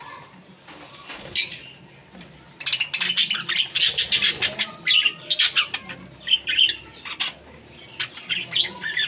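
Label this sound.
budgerigar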